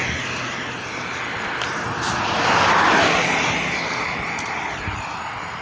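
Road traffic: a passing vehicle's engine and tyre noise swells to a peak about halfway through and fades again.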